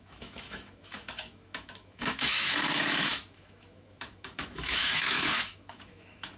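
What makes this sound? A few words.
cordless drill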